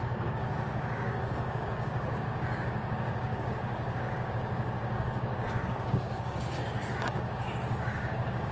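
Steady background din under a low, constant hum, with a couple of faint clicks near the end.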